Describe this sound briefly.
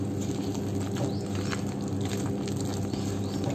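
A hand mixing thick, wet urad dal batter in a stainless steel bowl: faint, irregular squishing and patting, over a steady low hum.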